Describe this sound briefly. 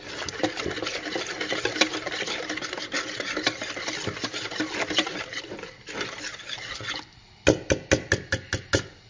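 Metal wire whisk beating a thin flour-and-water batter in a bowl to break up the lumps, a steady wet scraping and clicking.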